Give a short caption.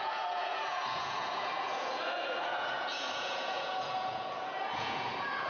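A basketball bounces repeatedly on a hardwood court during live play, amid players' calls and the chatter of people courtside. It all echoes in a large sports hall.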